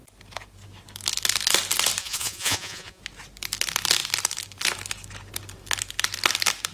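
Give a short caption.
Hands squeezing, kneading and pressing slime close to the microphone: a dense run of crackling, sticky clicks and small pops.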